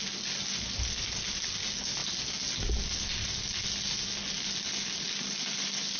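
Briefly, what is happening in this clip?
Fish fingers and egg frying in a pan, a steady sizzle.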